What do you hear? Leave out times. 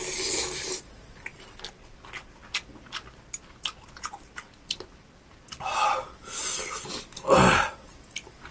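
A person eating instant ramyeon noodles.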